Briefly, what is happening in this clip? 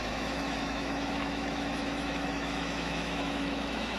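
Caterpillar E120B crawler excavator's diesel engine running steadily under work, with a strong even drone, and a few sharp knocks as the bucket works among broken rock.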